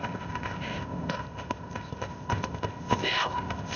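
Sharp knocks of a softball smacking into leather gloves during an infield fielding and throwing drill, with a short high-pitched voice call about three seconds in, the loudest moment.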